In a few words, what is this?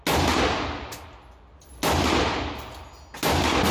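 rifle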